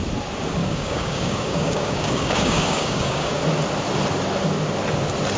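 Rough sea surf breaking steadily, mixed with strong wind buffeting the microphone.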